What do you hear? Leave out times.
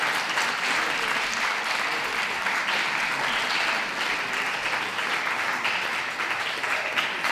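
Audience applauding steadily: many hands clapping in a continuous patter with no break.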